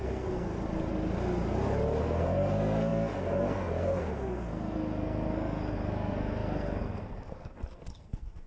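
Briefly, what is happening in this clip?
Gas leaf blower running at full throttle, blowing air along pavement.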